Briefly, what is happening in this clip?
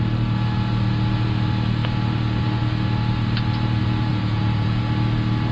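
Steady flight-deck noise of an Airbus A350-1000 in the climb after takeoff: a constant low hum under an even hiss of air.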